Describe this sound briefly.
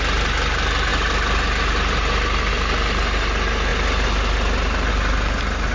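Toyota Land Cruiser diesel engine idling steadily.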